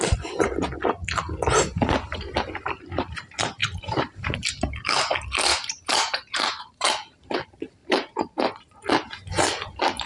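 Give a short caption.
Close-miked chewing and crunching of a meal of rice noodles, curry and raw vegetables, a dense run of irregular sharp bites and clicks with a few longer wet, noisy passages.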